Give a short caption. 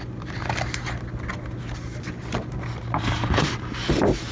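Sheets of Prima Marketing patterned scrapbook paper being handled and flipped through: soft rustling and crinkling with light taps.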